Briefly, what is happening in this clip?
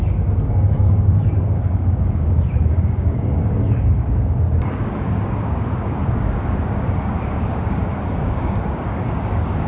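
Downtown street ambience: a steady low rumble of city traffic.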